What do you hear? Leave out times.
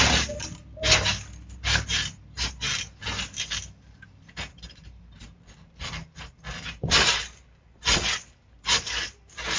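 Bodies landing and scuffling on a trampoline mat: many short, irregular thumps and rubbing sounds as a person throws himself down, rolls and grapples.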